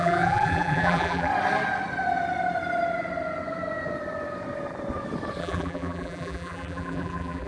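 Fire engine siren winding up in a quick rising sweep, then slowly sinking in pitch and fading as the truck drives away. A low steady hum underneath stops a little over half a second in.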